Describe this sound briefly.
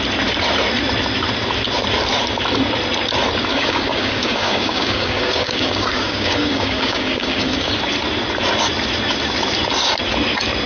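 Two puppies eating from a plastic bowl: faint, irregular chewing and smacking, with small clicks of muzzles and teeth against the bowl.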